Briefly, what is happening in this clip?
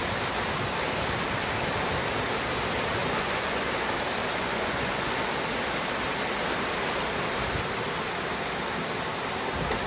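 Water rushing and cascading through a breach opened in a beaver dam, a steady torrent.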